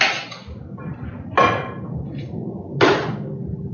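A metal utensil scraping and knocking against a metal sheet pan as roasted vegetables are pushed off it onto a plate: three sharp clatters, about a second and a half apart.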